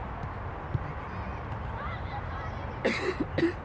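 Two short, loud shouts from young footballers about three seconds in, over steady open-air background noise with faint distant voices.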